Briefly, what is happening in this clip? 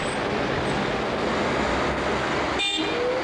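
Busy city street traffic: a steady hum of cars and buses passing, heard through a camcorder microphone.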